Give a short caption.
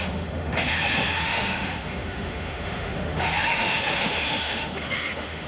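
Diesel freight locomotive D-2351 running with a train of container wagons.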